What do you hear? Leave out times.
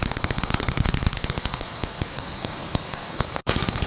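Long-eared bat calls made audible as a dense run of rapid high clicks that thins out to spaced clicks.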